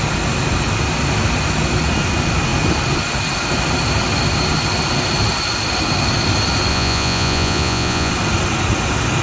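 Light-rail trams in an underground station: a steady low rumble with a thin, steady high whine. The sound cuts out for an instant near the end.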